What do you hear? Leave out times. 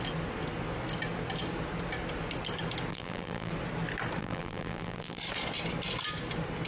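Steel motor bolts clicking and clinking against the motor's end housing as they are lined up, threaded in and turned, in scattered light clicks with a few short runs of clinking.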